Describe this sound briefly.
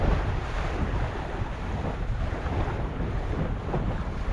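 Wind buffeting the microphone over the rush and slap of choppy water along the hull of a Sunfish sailboat under sail.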